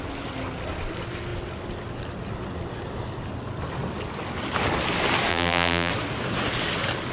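Sea waves washing against shoreline rocks, with wind buffeting the microphone. About four and a half seconds in, a larger wave surges in louder and fades again over about two seconds.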